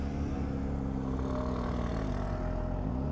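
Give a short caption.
Motorcycle engine running on the move.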